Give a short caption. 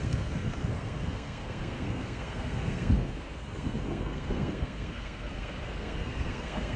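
Highway traffic passing.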